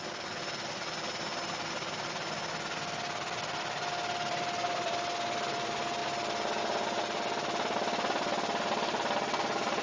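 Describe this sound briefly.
Sikorsky S-61N helicopter heard from inside the cockpit in flight: the steady drone of its twin turboshaft engines and rotor drive.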